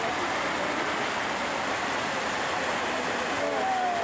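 Fountain jets and a stone cascade splashing into a pool: a steady, even rush of falling and spraying water.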